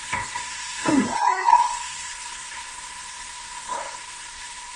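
Boneless chicken thighs sizzling steadily in a stainless steel pan, the water just added hissing off as steam. About a second in, a woman gives a loud sneeze, set off by black pepper.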